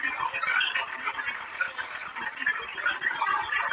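Tinny, crackly audio from a phone's loudspeaker during a call to a recorded hotline: a dense, choppy mid-pitched noise with no clear words or tune.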